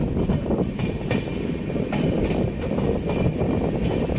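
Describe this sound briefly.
Moving Indian express passenger train heard from beside its coach.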